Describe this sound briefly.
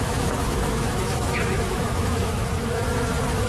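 Honeybees foraging on flowering ivy, their wings making a steady buzzing hum.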